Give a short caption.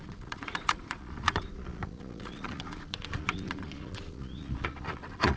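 CSC City Slicker 3.2 kW electric motorbike riding: a steady motor hum in several tones.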